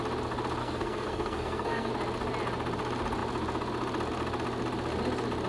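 Film projector running: a steady rapid mechanical clatter over a low hum.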